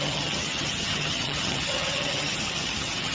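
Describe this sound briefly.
Industrial laser cutter cutting sheet panels.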